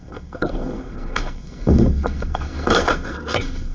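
Cardboard baseball box being opened by gloved hands: scraping and rustling, a dull thump about two seconds in, and a few sharp snaps of the cardboard near the end as a flap is pulled open.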